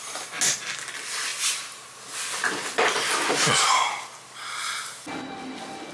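Handling noise as a person moves right up against the camera: two sharp knocks, about half a second in and again about halfway, with rustling around the second. Near the end it gives way to a steady background hum.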